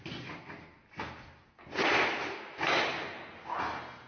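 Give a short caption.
Hand-operated lever shear cutting sheet metal.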